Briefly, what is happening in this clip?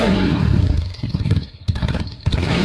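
Honda Mega Pro single-cylinder four-stroke motorcycle engine running through a modified aftermarket exhaust (knalpot): it idles with even, steady exhaust pulses.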